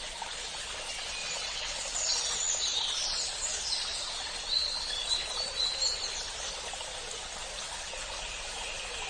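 Shallow stream running steadily over rocks in small rapids, with birds calling from about two to six and a half seconds in.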